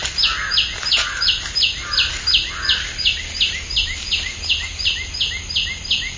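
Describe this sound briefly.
Birds calling.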